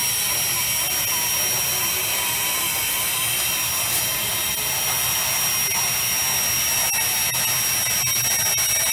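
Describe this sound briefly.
Electric drive motors of a small pipe-crawling robot running with a steady high-pitched whine as it travels through the tube.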